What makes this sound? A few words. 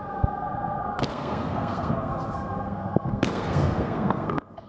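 marching footsteps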